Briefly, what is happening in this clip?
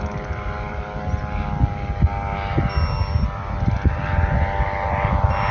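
Distant drone of an ultralight airplane's Polini Thor 250 two-stroke engine and propeller in flight overhead, a steady pitched hum that shifts slightly as it flies by. Gusty low rumbles of wind on the microphone.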